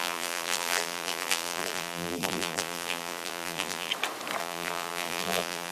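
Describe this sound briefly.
Wood campfire of sticks and twigs crackling, with many irregular sharp snaps over a steady hiss.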